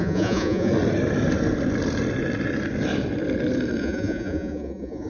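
A tiger's long, deep roar that eases off slightly near the end.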